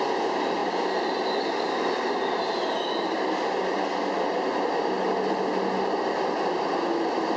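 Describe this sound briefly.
New York City subway work train running through a station, a steady loud rumble of wheels on rail that echoes in the tunnel, with faint high wheel squeals now and then.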